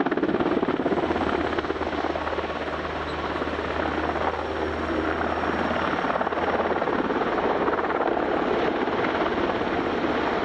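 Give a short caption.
UH-60J rescue helicopter's rotor and twin turboshaft engines running, a continuous loud noise that swells and eases a little.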